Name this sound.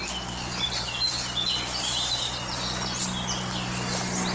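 songbird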